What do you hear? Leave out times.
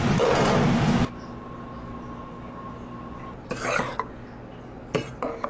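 Steady roar of a busy commercial kitchen.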